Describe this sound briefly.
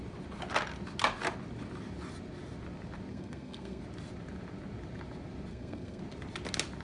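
Dogs working plastic puzzle feeder toys with their noses and paws, the plastic parts clicking and clacking.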